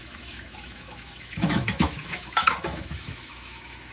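Kitchen faucet running steadily into a stainless steel sink while a bowl is rinsed under the stream, louder for about a second in the middle, with a sharp knock of dishes about two and a half seconds in.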